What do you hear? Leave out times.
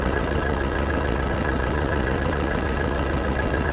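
Idling engine running at an even pitch: a low hum with a fixed set of higher tones above it. It does not change throughout.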